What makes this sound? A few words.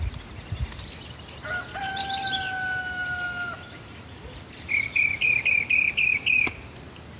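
rooster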